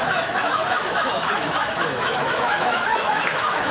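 Audience laughing together, a dense steady wash of many people's laughter.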